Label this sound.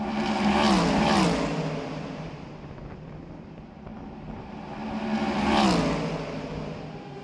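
race car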